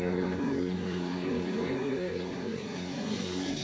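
An engine running steadily, a constant pitched drone that eases off slightly toward the end.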